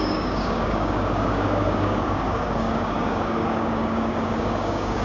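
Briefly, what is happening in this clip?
Class 43 HST diesel power car running into the platform, its engine hum and the train's rolling noise steady and loud, with a few brief high brake squeals as the coaches draw past.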